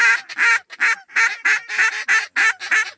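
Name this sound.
duck call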